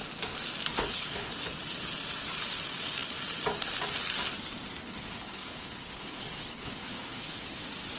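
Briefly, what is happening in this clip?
Food sizzling in a hot frying pan.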